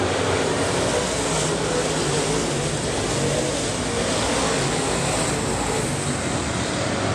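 Several topless dirt late model race cars running together around a dirt oval, their V8 engines making loud, steady engine noise that blends into one sound.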